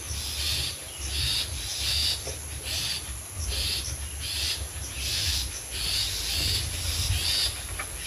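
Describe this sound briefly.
Long-tailed shrike (cendet) calling in the wild.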